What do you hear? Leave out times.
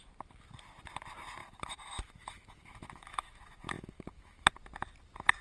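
Footsteps on a paved path with handling noise from a handheld camera.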